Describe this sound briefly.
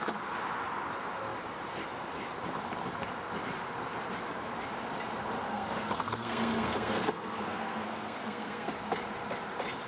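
Electric heritage streetcar running along its track, heard from on board: wheels clicking over rail joints over a steady rumble, with a faint hum underneath.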